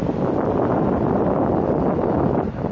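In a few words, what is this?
wind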